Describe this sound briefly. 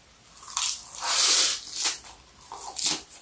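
Close-up chewing of a mouthful of raw salad with avocado and onion: irregular crisp crunches and mouth sounds.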